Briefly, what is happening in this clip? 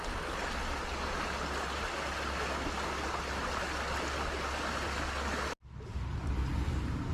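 Rushing water of a small, fast-flowing stream: a strong current giving a steady, even rush.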